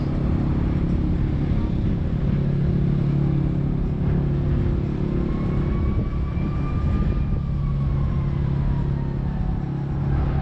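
An engine running steadily with a low hum, joined in the second half by a faint whine that slowly rises and falls in pitch.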